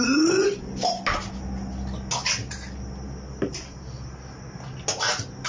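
A man coughing and gagging in short bursts, with a few clicks and knocks of things being handled.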